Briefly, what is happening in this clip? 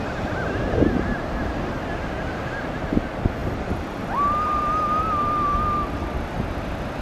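Sea wind buffeting the microphone in gusts, over the wash of North Sea surf.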